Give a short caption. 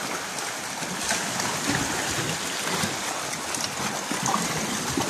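Small sea waves washing and lapping against rocks along the shore, with wind gusting on the microphone.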